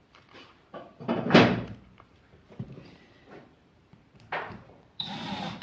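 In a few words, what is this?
cordless drill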